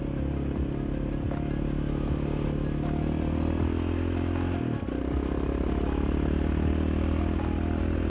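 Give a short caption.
Yamaha Raptor 700 ATV's single-cylinder four-stroke engine running under way, its pitch rising and falling with the throttle and gear changes.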